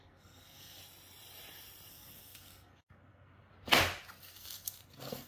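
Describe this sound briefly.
Thin plastic balloon film from a plastic-paste balloon toy being crumpled and squeezed by hand, crackling in sharp bursts.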